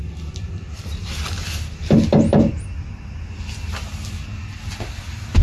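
Knocks on the wooden boards of a small playhouse as someone moves about inside it: three quick knocks about one and a half seconds in, then one heavier, deeper thump near the end.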